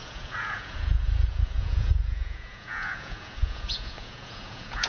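A bird calling twice, about two and a half seconds apart, over a low rumble, with a sharp click near the end.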